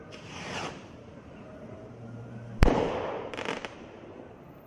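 Evolution Fireworks Enterprise rocket: a short whoosh as it launches, then about three seconds in a sharp, loud bang as it bursts, followed by a few quick crackles.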